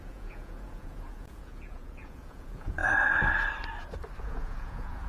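A rooster crows once for about a second, midway through, over faint bird chirps and a low steady hum. A few light clicks follow as the phone camera is handled.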